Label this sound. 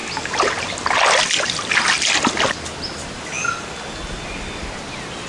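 water splashing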